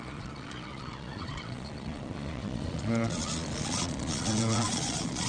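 Steady outdoor background noise, with two short voices calling out a little past halfway.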